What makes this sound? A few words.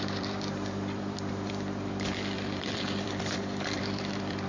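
metal parts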